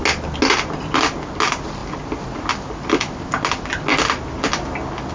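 Close-up chewing of roast pork crackling, a series of irregular crisp crunches, a few each second. The skin is a bit leathery still.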